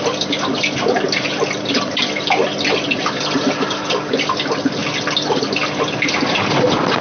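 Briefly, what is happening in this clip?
Aquarium water splashing and trickling where the surface is churned to foam, likely by a filter return: a continuous patter of small drips and splashes over a faint steady hum.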